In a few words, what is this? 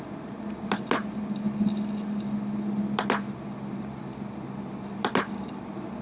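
mouse click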